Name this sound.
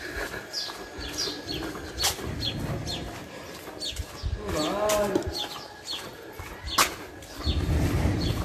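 street ambience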